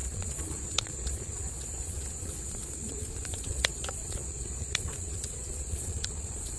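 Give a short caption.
Split firewood burning in a perforated stainless-steel fire pit, giving scattered sharp crackles and pops over a low steady rumble.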